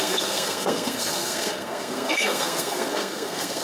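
A couple of sharp clinks of hard objects knocking together, the louder one about two and a half seconds in with a brief ringing tone, over steady indoor background noise.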